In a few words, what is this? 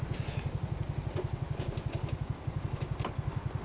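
scooter engine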